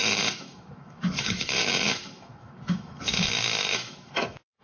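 MIG welder arc crackling in three short bursts of under a second each, with pauses between: tack welds on thin car-body sheet metal with .035 wire, pulsed so as not to burn through.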